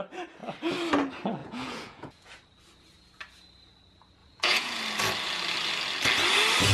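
A man laughing, then after a short quiet spell a handheld power tool cuts in suddenly and runs steadily, cutting into the seam of a plywood dinghy hull.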